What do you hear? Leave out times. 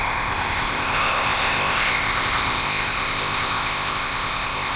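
E-flite Blade CX3 coaxial electric RC helicopter flying, its motors and rotors giving a steady high whine that dips and rises in pitch a few times with throttle, over a constant hiss.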